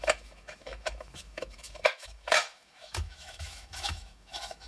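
Plastic lid being fitted and clipped onto a plastic wiring-module housing: a run of light clicks and handling rubs, with two sharper snaps about half a second apart around two seconds in.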